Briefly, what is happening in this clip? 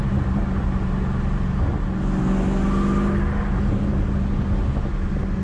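Dodge Charger 392's 6.4-litre HEMI V8 exhaust droning steadily while cruising, heard from inside the cabin. Its pitch steps up and down a few times as the engine speed changes.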